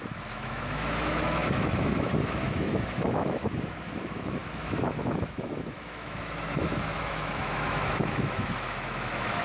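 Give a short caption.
A 1994 Chevrolet Kodiak dump truck's Caterpillar 3116 inline-six turbo diesel idling steadily.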